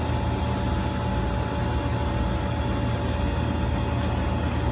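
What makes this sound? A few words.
hum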